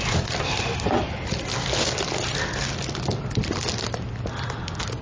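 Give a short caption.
Clear plastic shrink wrap crinkling and crackling in irregular bursts as a wrapped stack of cardboard drawer jewelry boxes is handled.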